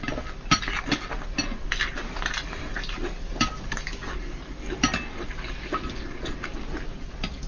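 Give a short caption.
Close-miked eating of spicy instant noodles: wet slurping and chewing, with wooden chopsticks repeatedly clicking and scraping against the ceramic plate.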